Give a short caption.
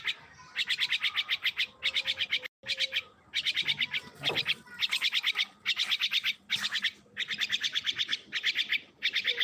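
Tame myna calling.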